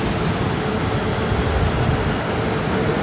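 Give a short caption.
South Western Railway Siemens Desiro electric multiple unit running past the platform.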